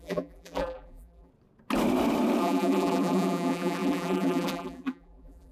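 Electric food processor running for about three seconds, blending chickpeas, roasted squash and garlic into hummus. It starts abruptly about one and a half seconds in and then stops. Before it there are a couple of light clicks as the lid is handled.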